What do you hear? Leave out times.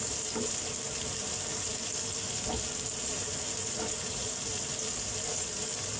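Chopped onion and ginger sizzling steadily in oil in a nonstick wok while a silicone spatula stirs them.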